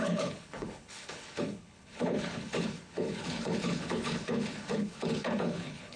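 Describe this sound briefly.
Wood scraping and rubbing on wood in uneven strokes as a spindle hole in a Windsor chair's arm rail is worked and the spindle fitted.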